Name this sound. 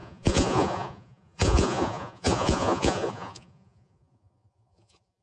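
shotgun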